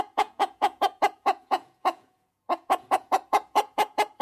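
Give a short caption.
Domestic hen cackling.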